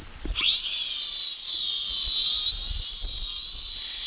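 LiDi RC L6 hexacopter's six motors and propellers spinning up with a quickly rising whine about half a second in, then settling into a steady high whine as it lifts off and hovers. Low wind rumble on the microphone underneath.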